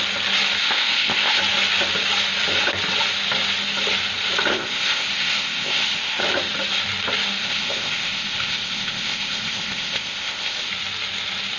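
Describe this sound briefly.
Chicken liver pieces sizzling as they fry in oil in a kadhai, after their own water has cooked off.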